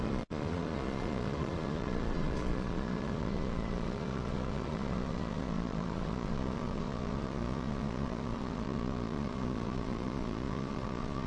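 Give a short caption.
A Kubota SVL95-2S compact track loader's four-cylinder turbo diesel runs hard and steady, driving a GyroTrac 500HF forestry mulching head.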